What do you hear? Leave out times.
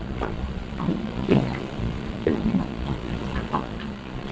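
Choppy water slapping and splashing against a small aluminium boat's hull in irregular knocks, over wind noise and a low steady hum.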